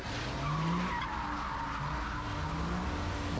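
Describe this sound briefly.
A car doing a burnout, its engine revving in repeated rising and falling sweeps while the tyres skid and squeal. A crowd shouts and talks throughout.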